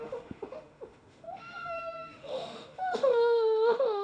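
A woman crying in long, high, drawn-out sobs, with a louder cry starting about three seconds in.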